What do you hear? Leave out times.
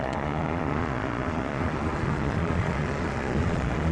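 Airbus A321neo's Pratt & Whitney geared turbofan engines as the jet lands and rolls out.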